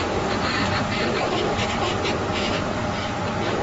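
Soft, scratchy rustling of a cotton baby blanket in short bursts as a newborn moves under it, with a sharper rustle right at the start.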